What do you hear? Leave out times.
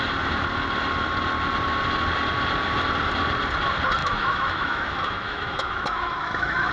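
Go-kart engine running at racing speed, heard from on board with other karts close by.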